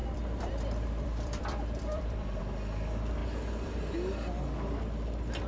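JCB backhoe loader's diesel engine running steadily under load as the backhoe arm swings back from the trolley to the dig, with a few short knocks.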